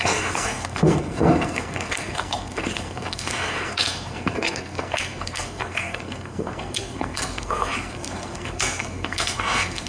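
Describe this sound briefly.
Close-up eating sounds of someone gnawing and chewing a tough piece of bone-in beef held in the hands: bites, chewing and mouth clicks, with a few sharp clinks of cutlery or a bowl.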